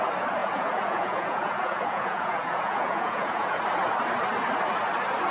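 Steady outdoor background noise of road traffic, an even rush with no distinct events.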